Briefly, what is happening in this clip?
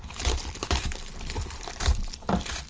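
Plastic trading card pack wrapping crinkling and tearing as a pack of football cards is opened and the cards are handled.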